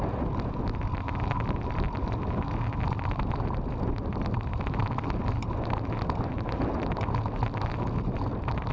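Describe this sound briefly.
Wind buffeting an action camera's microphone: a steady, loud rumble and hiss with no let-up.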